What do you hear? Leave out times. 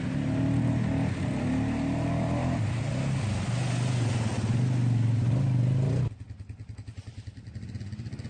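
Off-road vehicle engines in a series of cut-together clips. First an ATV engine revs up and down as it drives through standing water.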